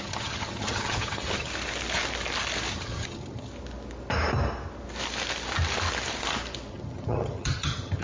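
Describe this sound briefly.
Paper and plastic packaging rustling and crinkling as parts are unwrapped.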